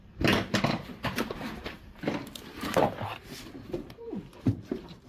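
Vinyl LP jackets and cardboard boxes being handled: scattered knocks, taps and rustles, the sharpest a knock about three seconds in, with faint voices in the background.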